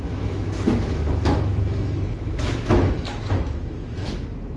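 Steel parts being handled and fitted together, giving a series of short, irregular metallic knocks and clinks over a steady low hum.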